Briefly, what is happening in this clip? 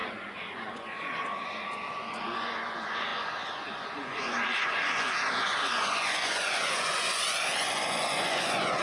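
Radio-controlled scale model jet's turbine whining and rushing as it makes repeated passes. The sound swells and fades with each pass.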